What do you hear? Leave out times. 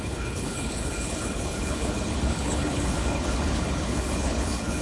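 Freight train of autorack cars rolling past at steady speed: a continuous rumble and rattle of wheels on the rails. Two steady high-pitched tones run through it the whole time.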